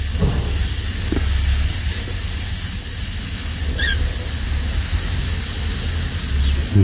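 Steady hiss of a spray nozzle misting water over a cockatiel in its wire cage. A short, high bird chirp comes about halfway through, and a brief low voice sounds near the end.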